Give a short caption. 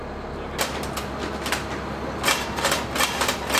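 A Stryker's engine runs with a steady low hum.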